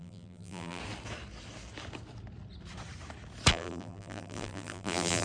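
Nylon fabric of an inflatable sleeping pad rustling as it is handled, with a sharp plastic snap about three and a half seconds in as the valve cap is worked.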